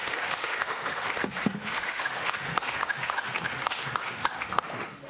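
Audience applauding: many hands clapping in a dense clatter that fades away near the end.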